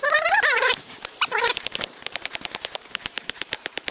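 Dead blow hammer tapping a wooden stake into garden soil in fast, light strokes, about seven a second. A cat meows twice in the first two seconds.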